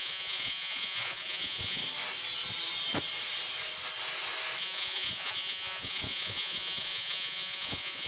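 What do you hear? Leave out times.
Harsh, steady metalworking noise on a tubular steel window grill frame: a dense, high hiss with faint wavering tones running through it.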